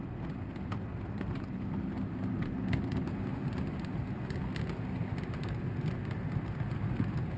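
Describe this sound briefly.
HO scale model freight train rolling past: a steady low rumble from the train on the track.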